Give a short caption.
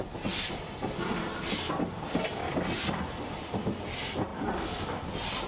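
Steam locomotive working under steam.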